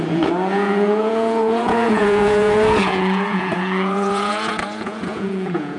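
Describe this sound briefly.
Rally car engines revving hard through a bend, one car after another. The pitch rises and drops again and again as the drivers blip, shift and get back on the throttle, with tyre squeal in places.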